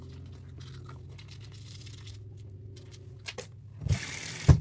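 Manual toothbrush scrubbing teeth, quiet, over a low steady hum. About four seconds in comes a short, loud rush of noise with a couple of thumps.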